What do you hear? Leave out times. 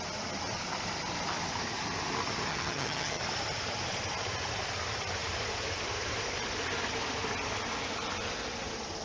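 Steady rushing of running floodwater over a road surface.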